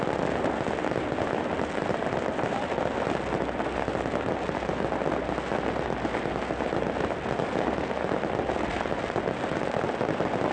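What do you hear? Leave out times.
Fireworks display: aerial shells bursting overhead in a dense, unbroken barrage of rapid bangs and crackling, steady in loudness.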